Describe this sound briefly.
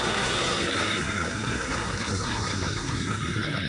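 Semi truck's diesel engine idling steadily just after being jump-started.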